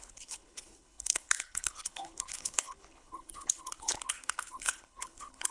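Clear plastic lollipop wrapper being torn open and crinkled by hand: a dense run of sharp crackles and tearing sounds.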